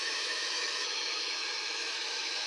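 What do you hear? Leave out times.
Gas blowtorch burning with a steady hiss while heating a rusted, seized washing-machine tub nut so the rust in it breaks loose.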